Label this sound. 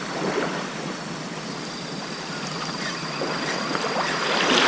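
waves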